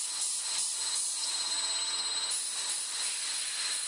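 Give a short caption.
Sludge dewatering press running: a steady whirring hiss with a constant high whine.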